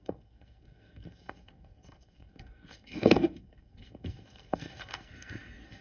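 Hands working modelling clay on a tabletop: scattered small clicks and taps, with one louder, brief handling noise about three seconds in.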